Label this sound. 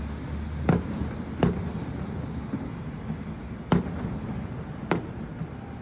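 fireworks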